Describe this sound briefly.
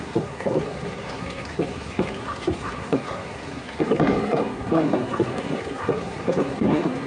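New Year fireworks and firecrackers going off across the neighbourhood.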